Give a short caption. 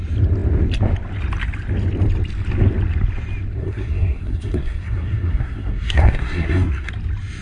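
Kayak being paddled with a double-bladed paddle.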